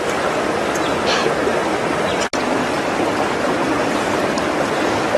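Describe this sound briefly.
Steady rush of a flowing stream.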